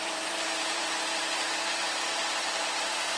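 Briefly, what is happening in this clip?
Bench-clamped angle grinder running with a fine-grit (400) sanding disc on a soft pad, an axe edge held against it for sharpening.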